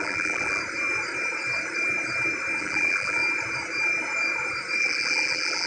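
Steady machinery noise in a plant: a continuous rushing hiss with a constant high-pitched whine running through it.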